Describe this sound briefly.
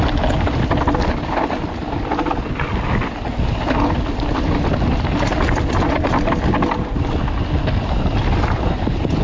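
Mountain bike riding fast down a dirt forest trail: wind rushing over the microphone, tyres running over dirt, and many short knocks and rattles as the bike hits bumps and roots.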